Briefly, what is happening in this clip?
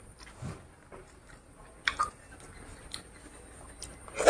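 Close-miked mouth sounds of a person eating soft, ripe mango flesh: chewing and wet mouth noises.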